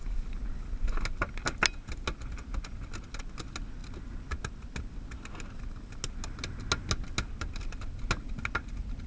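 Wind rumbling on the microphone, with scattered sharp clicks and knocks from about a second in as the rod, tackle and a landed fluke are handled on a small boat's deck.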